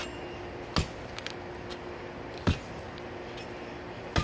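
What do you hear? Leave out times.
Heavy steel root-cutting bar (a B'root Bar) driven down into a post hole again and again, cutting through a tree root.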